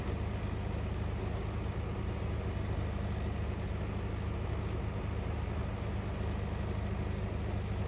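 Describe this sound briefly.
A Mahindra Arjun Novo 605 DI tractor's diesel engine running steadily under load, driving a paddy thresher through its PTO.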